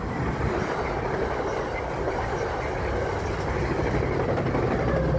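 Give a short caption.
Metro-North train of Comet V passenger coaches running through a station at speed without stopping.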